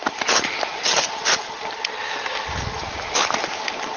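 Footsteps on thin fresh snow over a gravel road: about five separate crunching steps, irregularly spaced, with a short low rumble about three seconds in.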